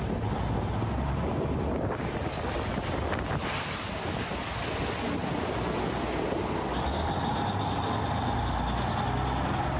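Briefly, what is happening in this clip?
Khlong Saen Saep canal express boat's diesel engine running loud and steady while the boat is under way, with a faint high whine that wavers up and down in pitch.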